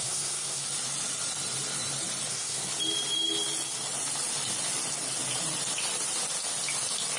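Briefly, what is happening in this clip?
Hot oil sizzling steadily as stuffed wheat-dough somas deep-fry in a pan, starting suddenly as the first pastry goes into the oil, with light crackling throughout.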